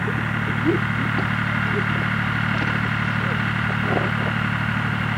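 A motor vehicle engine idling, a steady, even hum.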